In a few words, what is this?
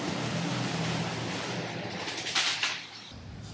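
ambience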